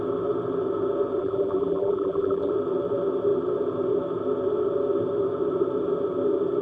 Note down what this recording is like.
While I was cooking eggs at home, I had fun when I put a contact microphone on the pan. Dancing eggs beginning at 2:45 mn !